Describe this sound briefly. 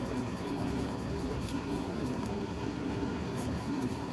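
Sandpaper rubbing against a small plastic model part in quick, fine scratchy strokes, over a steady background hum, with a couple of small clicks.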